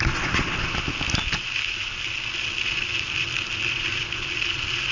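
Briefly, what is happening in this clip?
A bicycle rolling fast over a dirt trail, heard through a bike-mounted camera.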